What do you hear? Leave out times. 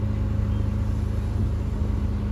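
Diesel engines of a small dump truck and a small crawler bulldozer running steadily as the loaded truck raises its tipper bed and dumps wet soil.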